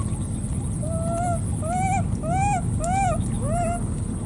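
Baby monkey giving about five short, arched cries in a row, each rising then falling in pitch, over a steady low rumble.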